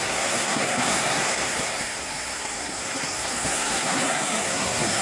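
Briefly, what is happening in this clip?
Small waves washing gently onto a sandy beach.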